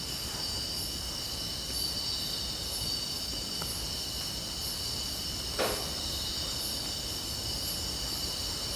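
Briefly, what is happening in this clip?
Steady chorus of night insects chirping, a layered high trill with an evenly pulsing top note.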